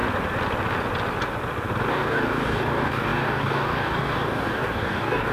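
Motorcycle engine running while riding, with wind and road noise. The engine eases off briefly about one and a half seconds in, then picks up again.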